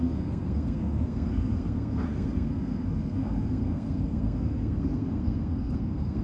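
Steady low outdoor rumble, with a faint thin high-pitched tone pulsing lightly throughout.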